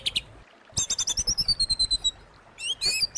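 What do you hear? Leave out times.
Harsh songbird calls of the 'tembakan kasar' kind used as masteran for training cage birds.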